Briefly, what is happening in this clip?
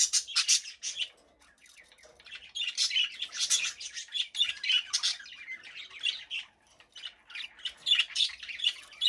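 Budgerigars chirping and warbling in fast, continuous chatter.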